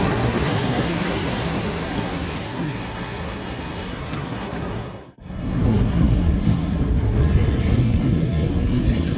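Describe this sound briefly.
Ocean surf breaking on a beach, with wind buffeting the microphone.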